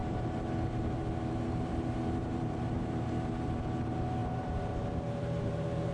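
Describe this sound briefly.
Yamaha outboard motor on a small aluminium tinny running steadily under way, an even drone with a light rush of wind and water.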